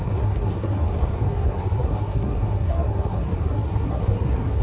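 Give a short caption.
Volvo 18-wheeler semi-truck cruising at highway speed, heard from inside the cab: a steady low engine and road drone with a faint steady whine over it.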